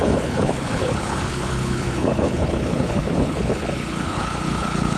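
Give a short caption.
Motorcycle engine running steadily while riding.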